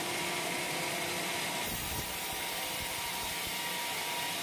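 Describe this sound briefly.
Band sawmill blade cutting lengthwise through a waru (sea hibiscus) log. The saw runs steadily in the wood with no let-up.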